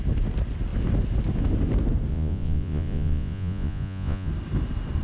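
Gusty wind ahead of a thunderstorm buffeting the microphone: a dense, low rushing noise that rises and falls with the gusts.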